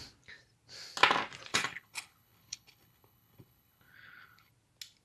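Small plastic Mini 4WD parts clicking and rattling as they are picked up and fitted by hand, with a short cluster of clicks about a second in and a few light taps after.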